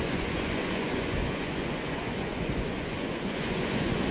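Small surf breaking and washing up on a sandy beach: a steady rushing noise.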